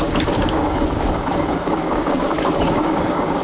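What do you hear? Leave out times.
Wind buffeting the microphone over the steady rolling noise of bike tyres on sandstone slickrock.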